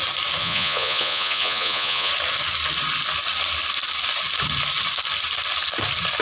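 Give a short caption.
Sliced onion frying in hot oil and ghee in an aluminium pressure cooker.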